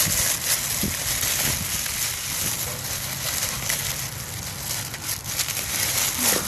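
Plastic oven-roasting bag crinkling and rustling as it is pulled open by hand, with many small crackles.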